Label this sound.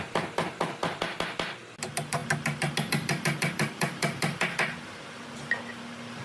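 hammer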